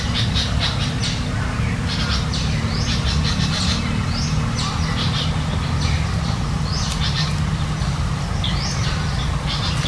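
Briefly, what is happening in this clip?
Birds chirping in many short, quick calls over a steady low rumble.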